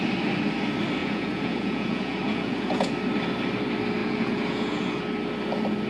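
Automatic tunnel car wash heard from inside the car: a steady rush of water spraying onto the hood and swishing cloth strips, over a faint steady machine hum, with a couple of light ticks partway through.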